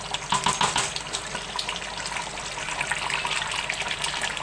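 Chicken curry gravy bubbling and sizzling in a pot on the stove, with a steady hiss and many small pops, busiest about half a second to a second in.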